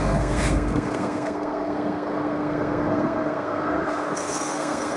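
ZTS 16245 tractor's diesel engine idling steadily. Granular fertilizer rustles in a woven sack as it is scooped with a plastic bucket, and near the end granules hiss as they are poured into a seed drill's hopper.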